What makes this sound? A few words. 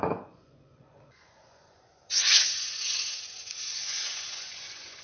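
sizzling dough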